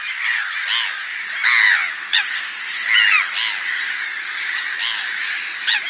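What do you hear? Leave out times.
A chorus of many birds calling over one another.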